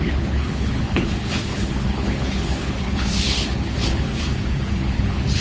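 A steady low hum of running workshop equipment, with a few short hisses; the loudest hiss comes about three seconds in.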